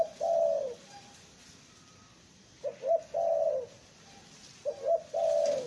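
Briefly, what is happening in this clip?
Spotted dove (tekukur) cooing over and over.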